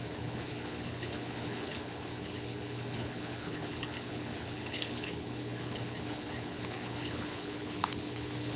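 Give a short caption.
Steady hum of a running household machine, with a low drone and a higher steady tone, unchanging throughout. A few faint short taps or scratches come through here and there.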